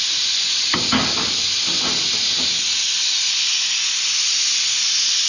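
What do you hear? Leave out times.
Plasma torch on a CNC table cutting aluminum diamond-plate: a loud hiss with rumble and crackle.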